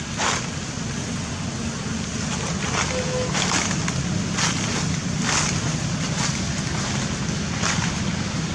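Footsteps crunching on dry leaf litter, a crisp crackle about once a second, over a steady low rumble.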